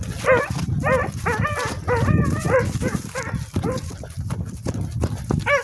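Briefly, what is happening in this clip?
Rabbit hounds baying while running a rabbit's track.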